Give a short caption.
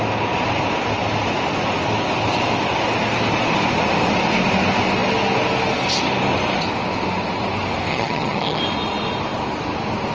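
Steady road traffic noise of buses and cars running on a busy city street.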